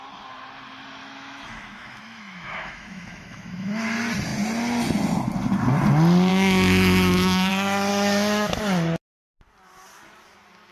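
Rally car engine approaching and passing close at high revs, its pitch dipping and rising several times before holding high and loud. It cuts off suddenly near the end, leaving a fainter engine sound.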